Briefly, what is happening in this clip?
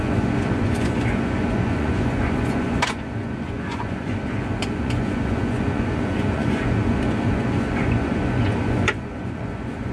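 A steady machine hum runs throughout.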